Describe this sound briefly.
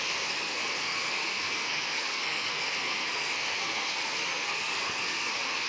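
Rain falling in a steady, unbroken hiss.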